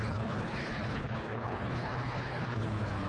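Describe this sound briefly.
Polini Thor 250 single-cylinder two-stroke paramotor engine running steadily at high throttle, heard close up from the pilot's seat with propeller and wind noise.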